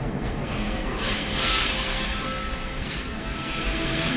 El Maarad, Tarablus, Libanon - oscar niemeyer dome tripoli activation
Activation of the natural acoustics of the 'experimental theater dome' at the Rachid Karami International Fair build designed by legendary Brazilian architect Oscar Niemeyer in 1963.